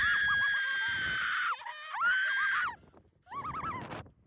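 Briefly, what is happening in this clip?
Two riders on a slingshot ride screaming and shrieking as they are flung and bounced. The shrieks come in a run of short and long cries.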